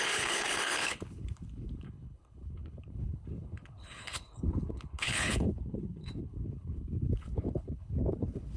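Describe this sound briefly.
Cordless power saw making a hinge cut in a tree branch.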